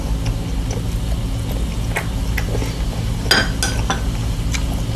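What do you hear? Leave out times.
Chewing grilled beef, with scattered light clicks of chopsticks against a small metal dipping bowl and dishes.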